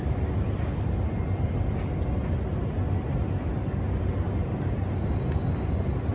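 Steady low rumble of city background noise, with one short rising chirp just after the start.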